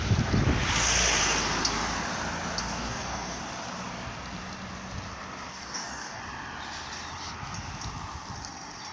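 A road vehicle passing close by: its engine and tyre noise swells to its loudest about a second in, then fades away over the next few seconds.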